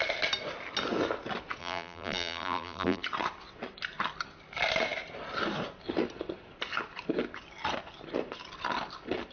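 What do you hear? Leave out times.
Thin sheets of ice being bitten and chewed: a dense, irregular run of sharp cracks and crunches that starts suddenly, with a few louder bursts of snapping where fresh bites are taken.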